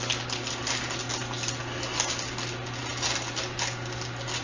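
Plastic candy packaging crinkling and crackling as it is handled and opened: a run of small, irregular crackles over a faint steady low hum.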